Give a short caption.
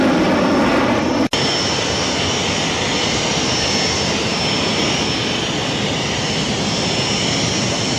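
Airplane engines.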